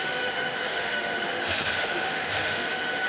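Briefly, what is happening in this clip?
Cabin noise of a Boeing 737-900ER taxiing, heard from a window seat: a steady whine from its CFM56 jet engines at idle over a constant hiss.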